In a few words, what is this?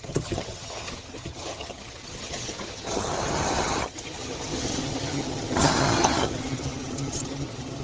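honeybees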